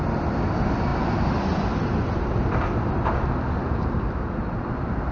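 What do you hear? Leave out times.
Diesel engine of a Mercedes-Benz double-decker coach running as it pulls slowly past close by.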